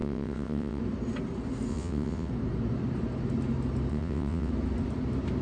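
A steady low motor rumble with a constant hum, with a few faint ticks over it.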